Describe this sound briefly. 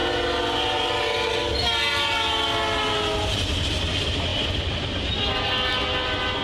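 Freight locomotive air horn sounding several blasts for a grade crossing, its pitch sliding down as the locomotive passes, over the steady rumble and clatter of a double-stack container train rolling by.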